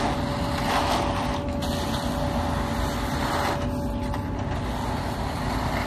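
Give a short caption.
A machine engine running steadily with a faint hum, over short patches of scraping as wooden screed boards are drawn across wet concrete.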